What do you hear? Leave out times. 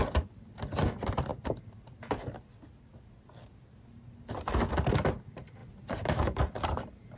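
Cardboard Funko Pop boxes with plastic windows being handled: fingers gripping, rubbing and tapping them in three clusters of scrapes and clicks.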